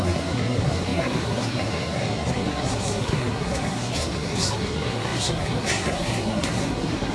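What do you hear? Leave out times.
Steady low rumble of engine and tyre noise inside a moving bus at highway speed, with scattered light ticks and rattles.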